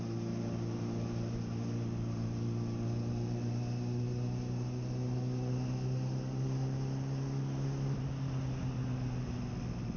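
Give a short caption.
Motorcycle engine running while riding at steady road speed, with rushing air over the microphone.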